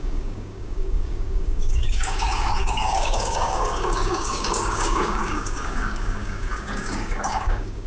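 Freshly brewed filter coffee pouring in a stream from a glass carafe into a ceramic mug. The pour starts about two seconds in and stops about seven and a half seconds in.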